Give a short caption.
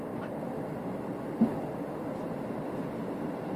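A passenger train running along the line, heard from inside the carriage: a steady rumble of wheels on track.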